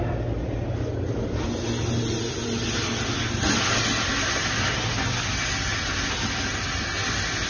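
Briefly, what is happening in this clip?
Cutting torch hissing steadily.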